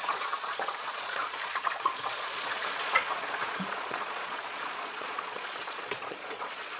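French fries deep-frying in hot oil: a steady, crackling sizzle of bubbling oil around freshly added fries.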